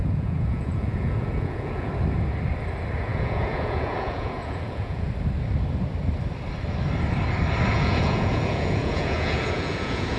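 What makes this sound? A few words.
jet airliner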